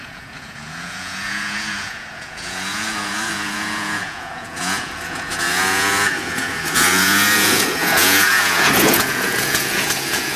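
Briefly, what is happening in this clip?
ATV engine revving up and down in repeated rising and falling sweeps.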